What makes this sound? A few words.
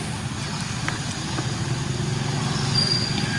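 vehicle engine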